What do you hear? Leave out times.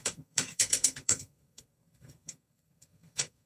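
Wrench working the nuts on the threaded-rod frame of a RepRap Prusa Mendel 3D printer.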